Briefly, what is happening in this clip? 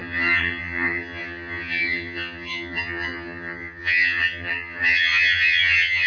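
African grey parrots calling.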